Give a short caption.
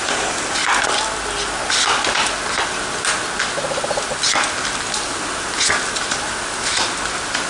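Tarot cards being dealt one by one onto a cloth-covered table: scattered soft taps and clicks at irregular intervals.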